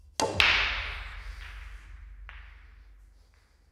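Two sharp hits close together about half a second in, followed by a hissing rush that fades over about two seconds, with a few fainter knocks after it.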